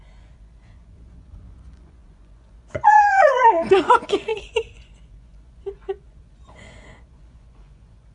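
Siberian husky letting out a loud, wavering whine about two and a half seconds in that slides down in pitch over about two seconds, followed by two brief faint whimpers.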